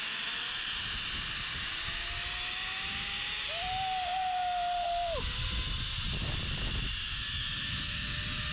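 Zipline trolley running along the steel cable with wind rushing over the helmet-mounted action camera microphone; faint whines rise slowly as the ride picks up speed. A brief steady tone sounds about three and a half seconds in, and the low wind buffeting grows heavier from about the middle on.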